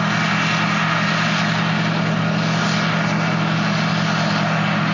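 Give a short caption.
John Deere combine harvester running steadily while harvesting wheat: a constant drone of engine and threshing machinery, with a shifting hiss above it.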